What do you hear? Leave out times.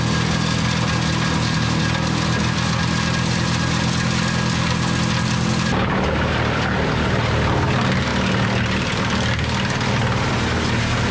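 Tractor and Eschlböck Biber 7 wood chipper running at working speed: a steady machine hum with several held tones.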